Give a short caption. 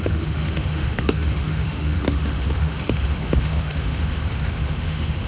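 Steady rain falling on paving and foliage over a low rumble, with a few sharp ticks of drops scattered through.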